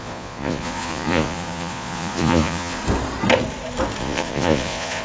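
Opel Kadett D's electric windscreen wiper motor running, the blades sweeping back and forth across the wet glass with a sharp sound at each stroke about once a second. The wiper posts have just been replaced with tighter, less worn ones.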